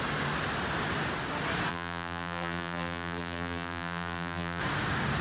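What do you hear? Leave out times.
Heavy rain pouring steadily, a constant even hiss of downpour on pavement and gravel.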